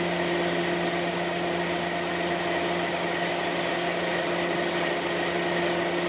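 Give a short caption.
Stroke sander running steadily, its belt pressed by a hand-held pad onto a timber window sash for a first, coarse sanding: an even machine hum that holds level throughout.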